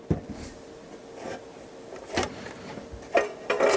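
A few faint clicks and light knocks, more of them near the end, from the metal front panel of an Eico 950B capacitor checker being handled and slid out of its cabinet.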